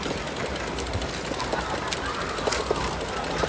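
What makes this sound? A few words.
footsteps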